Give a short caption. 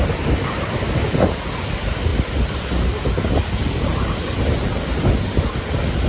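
Strong wind buffeting the microphone with a heavy low rumble, over choppy lake waves breaking and splashing against a rocky shore.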